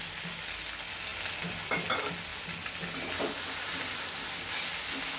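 Chopped vegetables frying in oil in a wok, a steady sizzle, as a flat metal spatula stirs them, scraping and knocking against the pan a few times in the middle.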